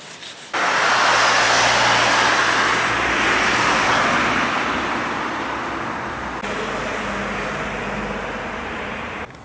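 Road traffic noise: a loud, steady rush with a low engine hum. It cuts in abruptly about half a second in and stops sharply near the end.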